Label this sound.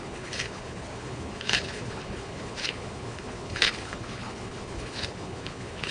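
pins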